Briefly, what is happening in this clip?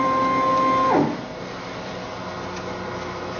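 Stepper motors of a CNC-converted lathe whining at a steady pitch as they drive the carriage.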